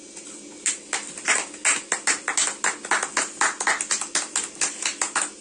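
A few people clapping their hands. Irregular claps at several a second, starting about half a second in.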